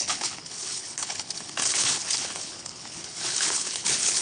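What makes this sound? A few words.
rustling vegetation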